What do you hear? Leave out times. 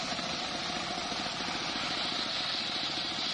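Homemade belt-driven circular sawbench running steadily and ripping teak logs lengthwise, the engine drone mixed with the blade's high whine as it cuts, the whine swelling and easing from one stretch of cutting to the next.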